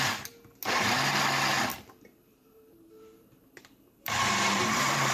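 Countertop blender motor running in three short pulses as fruit is blended for juice. It runs for about half a second, then about a second, then pauses for a couple of seconds before running again near the end.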